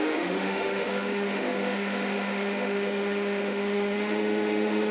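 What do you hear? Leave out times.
Electric mixer grinder running with a loaded jar, grinding tamarind, coconut, onion and spice masala to a coarse paste.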